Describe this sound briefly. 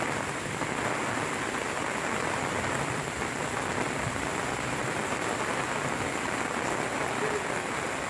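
Heavy rain pouring down steadily, mixed with the rush of muddy floodwater running down the street.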